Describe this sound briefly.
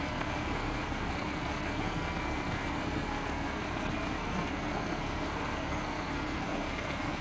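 Cummins ISB 5.9-litre straight-six turbo diesel of a heavy truck running steadily.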